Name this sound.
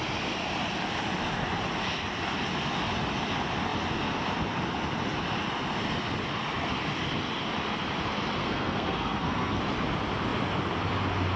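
jet engine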